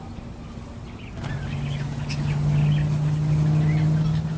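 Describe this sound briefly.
Birds chirping in short, scattered notes throughout.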